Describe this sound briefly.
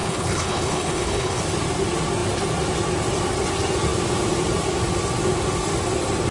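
Mutton liver and tomato masala sizzling on a large flat metal tawa, with a metal spatula scraping and clicking against the griddle.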